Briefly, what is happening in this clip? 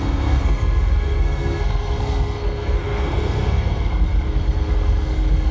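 Live rock band playing loud, with distorted electric guitars, bass and drums. It is picked up by a camera microphone in the crowd that overloads, blurring it into a dense, unbroken wall of sound.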